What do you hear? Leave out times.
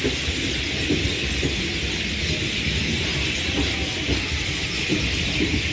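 Passenger train coaches rolling away along a curve. Wheels clack irregularly over rail joints under a steady low rumble, with a continuous high-pitched squeal above.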